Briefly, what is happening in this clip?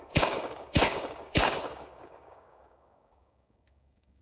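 Beretta 92 pistol fitted with a muzzle compensator being fired.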